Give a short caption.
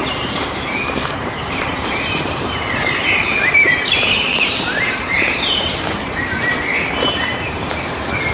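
Woodland birdsong: several small songbirds chirping and trilling in short, overlapping phrases throughout, over a steady background hiss.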